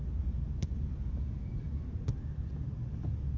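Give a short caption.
Beach volleyball rally.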